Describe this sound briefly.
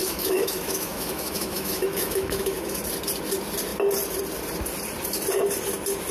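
Copper water pot being scrubbed by hand with a wet cleaning paste, a steady rubbing. Several times the pot knocks as it is handled and gives a short metallic ring.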